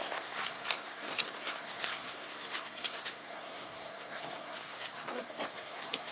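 Scattered light clicks and scuffs of Australian Terrier puppies' paws on gravel and stone, over a faint steady high-pitched tone.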